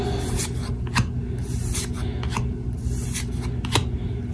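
Baseball trading cards being flipped through by hand, each card slid off the front of the stack with a soft rub and a light click about once a second, over a low steady hum.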